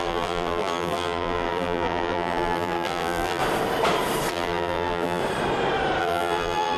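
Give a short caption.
R211A New York City subway train arriving at an underground station. Its running noise grows louder as it approaches, with sharp clacks as the wheels cross rail joints, and a whine falls in pitch as the train brakes to a stop.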